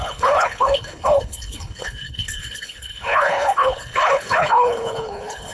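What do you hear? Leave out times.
A pack of beagles baying continuously on a rabbit's trail: many overlapping short barks from several dogs, broken by drawn-out howling bawls that fall in pitch.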